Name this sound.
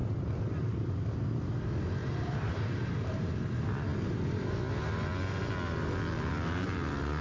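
motorcycle engine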